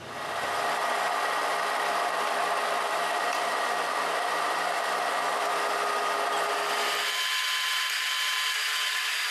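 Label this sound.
drill press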